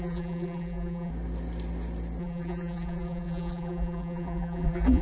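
Steady low hum with faint ticks of handling, and one sharp knock about four and a half seconds in.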